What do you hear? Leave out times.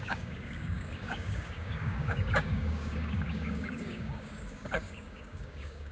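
Domestic ducks calling: scattered short, harsh quacks.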